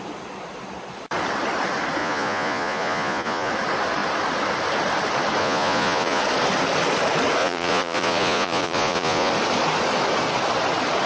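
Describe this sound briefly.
Water rushing and splashing over rocks, a loud steady rush that starts and stops abruptly. After it comes a quieter steady hiss with a low hum.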